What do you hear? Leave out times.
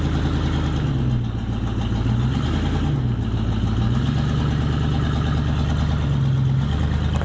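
A 1976 Chevy K10 pickup's engine running as the truck backs out in reverse. The engine note rises and falls several times as the throttle is worked.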